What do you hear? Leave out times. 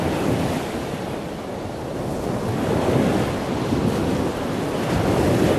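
Ocean surf.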